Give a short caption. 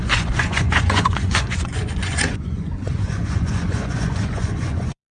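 Concrete mix and water being poured into a hole around the base of a metal post: a gritty, crackling trickle with the rustle of the bag, in several spells.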